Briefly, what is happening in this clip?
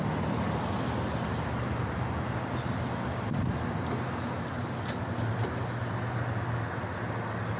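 Road traffic: car engines humming as vehicles pass and turn through the intersection.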